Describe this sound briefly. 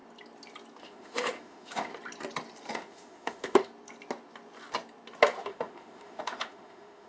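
Partly frozen homemade broth being emptied into a crock pot: irregular clinks, knocks and small drips and splashes.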